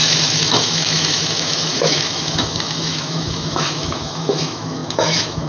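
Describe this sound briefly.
Shallots, green chillies and curry leaves still sizzling in hot oil in a stainless steel pan, the sizzle fading as they are scraped out with a spatula, with scattered clicks of the spatula on the steel.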